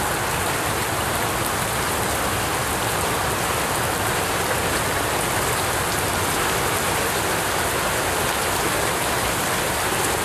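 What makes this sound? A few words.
rain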